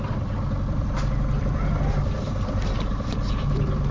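Boat's outboard motor running steadily at low trolling speed, a low even drone.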